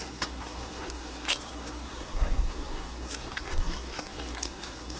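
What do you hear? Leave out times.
Close-miked eating: chewing and biting on bean-sprout rice, with many small clicks of chopsticks and a spoon against the bowl, over a low steady hum.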